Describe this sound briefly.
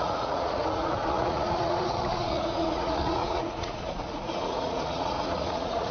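Sur-Ron electric dirt bike being ridden: a steady rushing noise from the ride, with a whine that wavers up and down in pitch.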